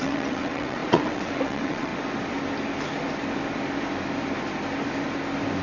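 Steady mechanical hum of room equipment such as a fan or air conditioner, with a single sharp click about a second in.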